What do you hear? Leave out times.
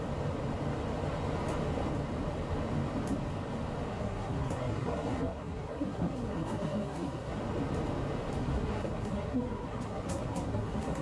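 GO Transit commuter train in motion, heard from inside the coach: a steady rumble of wheels on the track with scattered clicks over the rail joints.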